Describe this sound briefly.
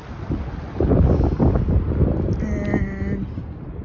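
Wind buffeting the microphone in gusts.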